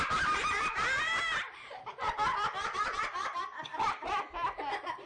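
Children laughing hard, starting with a loud high-pitched wavering shriek of laughter for about a second and a half, then continuing in shorter bursts. The laughter is set off by the Pie Face game's hand smacking whipped cream into one child's face.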